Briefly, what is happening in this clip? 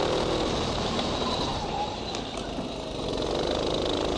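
Go-kart engine heard close up from on board, revving up along the straights and dropping back for the corners: three long climbs in pitch.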